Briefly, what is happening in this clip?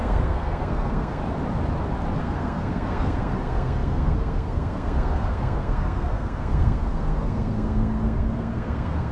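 City street traffic: a steady low rumble of cars and engines going by on the road.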